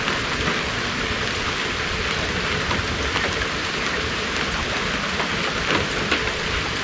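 Steady rain falling: a soft, even hiss with a few louder drops ticking now and then.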